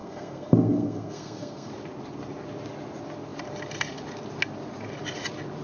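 Steady hum of machinery in the accelerator tunnel, with a sudden heavy thump about half a second in, a few sharp light clicks a few seconds later and a smaller knock near the end.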